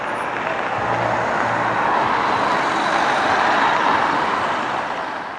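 Street traffic: a steady rush of road noise from passing cars, swelling as a car goes by close about two and a half to three and a half seconds in, then fading out.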